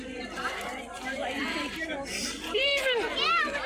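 Chatter of a dense crowd, many voices talking at once. About three seconds in, a high voice calls out loudly, its pitch swooping up and down.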